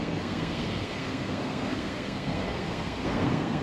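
Refuse compactor truck's engine running steadily, with a thin steady high whine over it.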